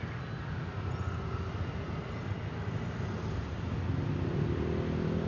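Road traffic rumble from passing vehicles, with one engine growing louder from about four seconds in.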